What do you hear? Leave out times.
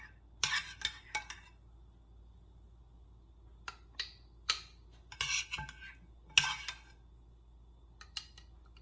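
Metal spoon scraping and clinking against a glass jar and a bowl while thick mayonnaise is spooned into the jar, in short scattered bursts.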